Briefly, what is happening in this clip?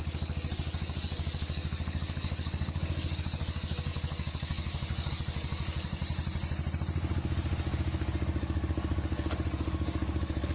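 The engine driving a homemade circular sawmill runs steadily throughout.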